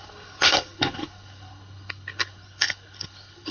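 A handful of separate sharp clicks and taps, the loudest about half a second in and again about two and a half seconds in, from craft tools and paper being handled and set down on a cutting mat.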